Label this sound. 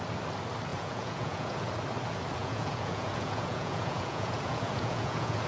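river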